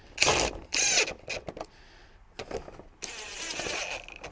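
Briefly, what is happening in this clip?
Cordless drill-driver driving small screws into a plastic truck trim piece in several short whirring bursts.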